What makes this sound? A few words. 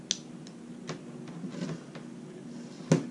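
multimeter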